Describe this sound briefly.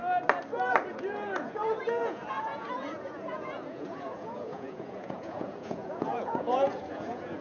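Small crowd of spectators cheering and shouting after a goal in an Australian rules football match, with a burst of clapping.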